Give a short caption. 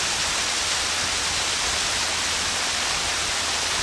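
Motorboat running fast on a river: a steady, loud rush of wind and water spray, with a low steady drone from the boat's motor underneath.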